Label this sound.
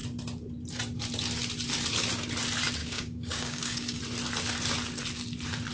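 foil wrapper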